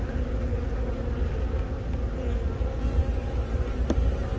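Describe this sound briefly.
Honeybee colony buzzing on the comb in a steady, even hum.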